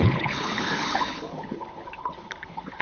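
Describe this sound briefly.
Scuba diver breathing through a regulator underwater.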